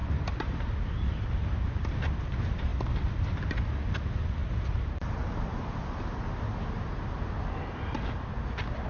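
Tennis balls being hit on a clay court: sharp pops of racket strings striking the ball and of ball bounces, every second or so, with the loudest pop near the end as a serve is struck. A steady low rumble runs underneath.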